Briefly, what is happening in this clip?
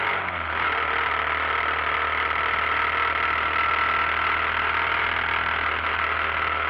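Suzuki GZ125HS 125cc motorcycle running on the road, its engine and road noise heard muffled through an action camera's waterproof housing. The sound holds steady.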